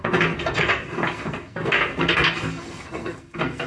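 Bathtub drain stopper being unscrewed by hand from the drain, metal threads scraping and creaking in a run of short turning strokes.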